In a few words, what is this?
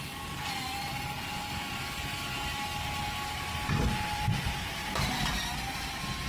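RC toy car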